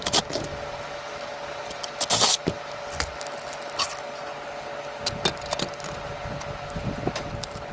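Plastic and metal parts of a Starlink pivot roof mount being handled and pulled apart: scattered clicks and knocks, the sharpest about half a second in, with a short scraping hiss about two seconds in.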